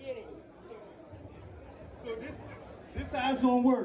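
Speech only: people talking, with the echo of a large hall. Near the end, one voice calls out loudly.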